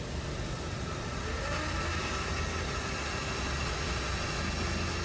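Welding positioner's electric table-drive motor running as the table turns; its whine glides up in pitch about one and a half seconds in as it speeds up, then holds steady over a low hum.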